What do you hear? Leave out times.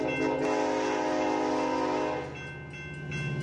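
Diesel freight locomotive's air horn sounding a chord in a series of long blasts with short gaps, over the low drone of the locomotive's diesel engine.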